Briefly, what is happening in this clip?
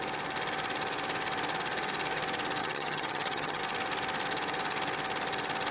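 Super 8 film projector running: a steady mechanical whirr and clatter with a constant hum.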